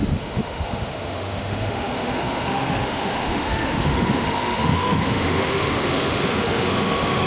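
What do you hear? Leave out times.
Subaru Legacy 2.5GT's turbocharged EJ25 flat-four engine idling.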